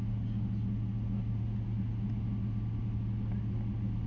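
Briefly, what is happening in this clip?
Steady low drone inside the cabin of a Boeing 777-300ER, its General Electric GE90 engines and cabin airflow heard from a window seat over the wing, holding one pitch throughout.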